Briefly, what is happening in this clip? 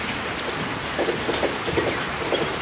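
Steady rain on a metal roof overhead: a dense, even hiss of many small scattered drop clicks.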